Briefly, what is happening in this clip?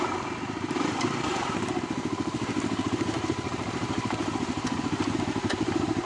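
Yamaha WR250R's 250 cc single-cylinder engine running at low, fairly steady revs on slow technical trail.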